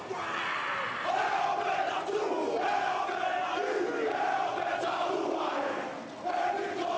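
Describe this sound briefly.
Chiefs rugby players performing a haka: many men's voices chanting and shouting in unison in loud, held phrases, over crowd noise.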